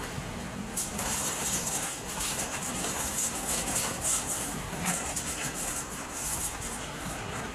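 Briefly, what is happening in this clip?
Road traffic dominated by a Mitsubishi Fuso dump truck's diesel engine running as the truck turns and drives off, with motorcycles passing.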